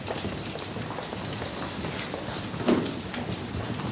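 Footsteps and irregular knocks and clatter over the general noise of a busy hospital casualty department.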